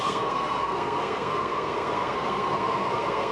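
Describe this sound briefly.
A loud, steady rushing drone with a constant hum in it, unbroken and without any hammer strikes.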